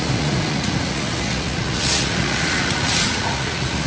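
Steady low rumble of passing road traffic, with a couple of brief hissing swells about two and three seconds in.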